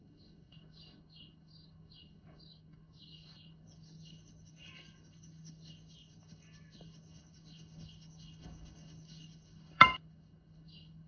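One sharp, ringing clink of kitchenware about nine and a half seconds in, much the loudest sound here. Underneath, a low steady hum and faint scattered chirps.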